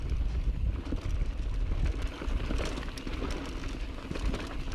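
Mountain bike riding fast down a dry dirt trail: tyres crunching over loose dirt and small rocks, with many quick rattles and clicks from the bike, under a heavy wind rumble on the camera microphone.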